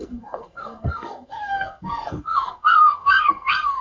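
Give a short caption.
Four-week-old retriever puppy whining.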